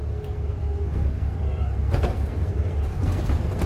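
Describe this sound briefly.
ADL Enviro 400 MMC bus heard from inside the saloon while under way: a steady low engine drone, with a whine that slides down in pitch several times as the bus pulls away and changes gear. Now and then the body gives a sharp knock or rattle.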